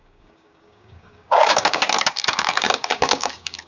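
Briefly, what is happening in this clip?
Hard plastic toys cracking and snapping under a car tyre.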